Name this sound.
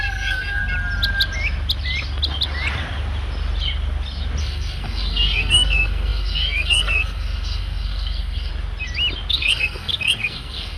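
rooster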